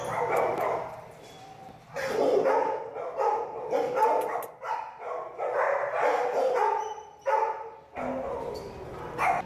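Adult American Staffordshire Terrier barking in several loud bouts of rapid, pitched barks with short pauses between them.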